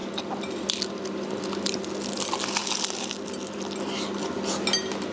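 Close-up chewing and biting of burgers, many small irregular clicks and mouth noises picked up by a clip-on microphone, over a steady low hum.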